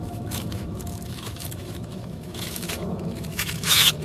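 Leatherjacket's tough, sandpapery skin being torn off the fish by hand, an irregular tearing crackle, louder twice in the second half.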